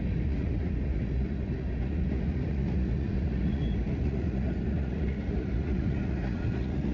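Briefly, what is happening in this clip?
Freight cars of a passing freight train rolling by close: a steady loud rumble of steel wheels on the rails with clickety-clack from the rail joints. Thin, high wheel squeals come and go.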